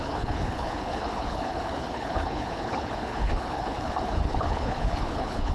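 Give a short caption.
Large engine lathe running a cut on a heavy hydraulic cylinder, parting off its welded blind end: a steady mechanical drone with low rumble and a few faint ticks.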